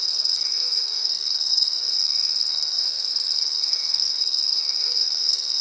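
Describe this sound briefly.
Steady, unbroken high-pitched trilling of a cricket chorus.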